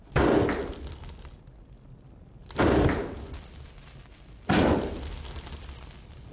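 Three heavy bangs about two seconds apart, each echoing and dying away over a second or so, with a fourth just starting at the end.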